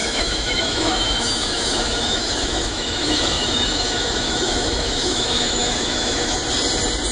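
Amtrak Auto Train's bilevel auto-carrier cars rolling past: a steady rush of wheels on rail.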